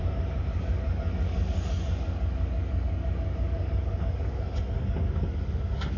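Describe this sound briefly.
Hyundai 210 crawler excavator's diesel engine running steadily under load while it digs and swings.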